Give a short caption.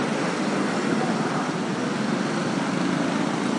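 Road traffic, mostly motor scooters and cars passing on a busy street: a steady hum of small engines and tyres with no single event standing out.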